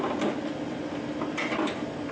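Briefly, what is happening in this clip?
Screwdriver loosening the front screws of a TU5400 sc turbidimeter's plastic housing and the lid being opened: about five light clicks and knocks of plastic over a steady low hum.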